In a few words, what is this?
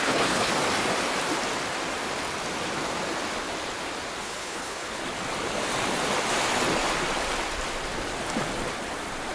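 ocean waves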